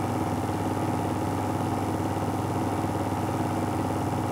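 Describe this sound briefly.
Loud, steady motor hum with a strong low drone, unchanging throughout.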